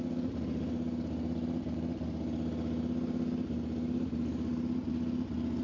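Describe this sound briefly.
Air-cooled 1100 cc V-twin of a 2003 Yamaha V-Star 1100 idling steadily.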